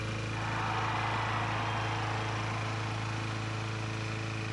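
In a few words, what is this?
lawn mower engine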